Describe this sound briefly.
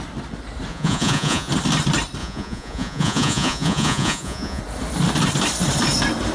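NJ Transit commuter train of bilevel coaches passing close by.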